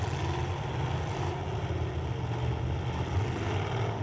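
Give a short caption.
Engines of several full-size cars racing in a pack, their pitch rising and falling over and over as they accelerate and ease off through the turns.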